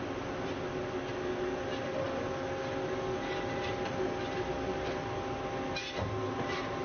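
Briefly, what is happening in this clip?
Hyd-Mech S-20A horizontal band saw running: a steady mechanical hum with several held tones from the blade and drive.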